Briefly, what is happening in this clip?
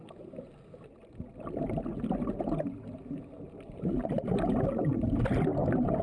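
Scuba diver breathing through a regulator underwater.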